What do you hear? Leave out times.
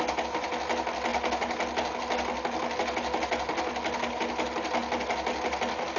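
Frister + Rossmann 1080 sewing machine running at a steady speed, sewing a zigzag stitch through four layers of sailcloth, its needle strokes coming in a rapid, even rhythm.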